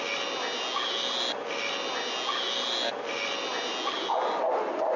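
Toy submarine's small propeller motor whirring steadily with the propeller spinning in and out of the water. The whir breaks off twice briefly and stops about four seconds in, followed by three short loud bursts.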